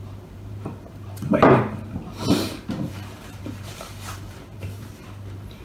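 A glass mug of drink taken from the lips and set down on a wooden table: one sharp knock about one and a half seconds in, followed about a second later by a softer hissing, rustling sound and a few faint clicks.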